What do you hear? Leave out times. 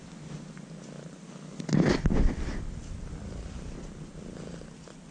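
Young orange-and-white tabby kitten purring steadily while being patted and stroked on its lower back.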